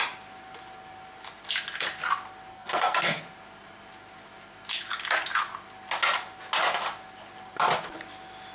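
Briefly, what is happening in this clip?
Eggs knocked one after another against the rim of a plastic mixing bowl and cracked open, with short clatters of shells and containers being handled in between. A faint steady tone runs underneath.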